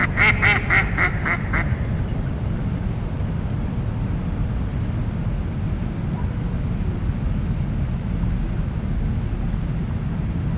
Trije ribniki, Maribor, Slovenia - corners for one minute
one minute for this corner: Trije ribniki